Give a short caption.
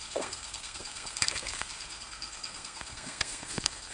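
Mamod TE1A model steam traction engine running, its small steam engine ticking in a fast, even rhythm, with a few sharper clicks later on.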